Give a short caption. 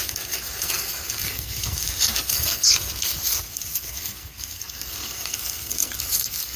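Puppies feeding from a metal bowl among dry twigs and leaves: scattered small clicks, crackles and rustling from eating and shifting about.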